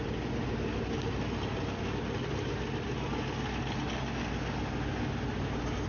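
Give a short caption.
A vehicle engine running at a steady idle, a low even hum with road-traffic noise around it.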